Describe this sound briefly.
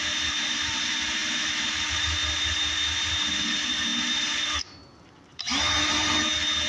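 Electric drill boring out a broken bolt in a cylinder head: a brief blip.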